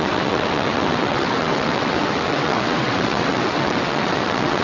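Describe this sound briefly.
Water rushing steadily over the stepped rock ledges of a mountain creek's cascades.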